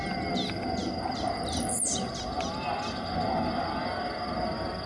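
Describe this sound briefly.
A steady high insect buzz with a few faint chirps.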